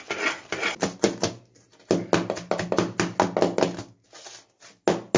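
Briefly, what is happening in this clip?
Metal spatula stirring and scraping thick, bubbling ghee Mysore pak (gram flour cooked in sugar syrup and ghee) in an aluminium pan, the mixture at its porous honeycomb stage and ready to set.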